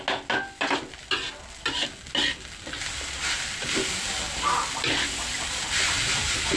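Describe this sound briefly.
Fried rice sizzling in a large metal wok while a metal spatula scrapes and knocks against the pan as it is stirred and turned.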